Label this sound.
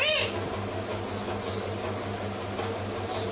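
parakeet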